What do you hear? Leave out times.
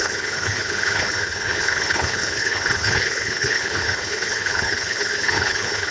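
Electric hand mixer running steadily at a loud, even pitch, its two beaters whipping thin liquid ingredients (buttermilk and milk) in a bowl.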